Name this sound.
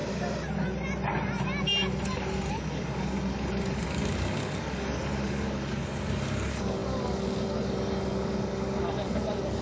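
engine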